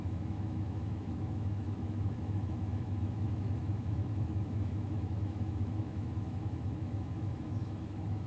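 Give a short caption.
Steady low mechanical hum of a running motor or appliance, unchanging throughout, with a few faint light clicks.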